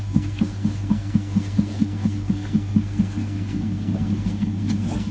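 Whey dripping steadily from a cheesecloth of fresh ricotta curds into the sink: faint, soft low drips about four or five a second, over a low steady hum.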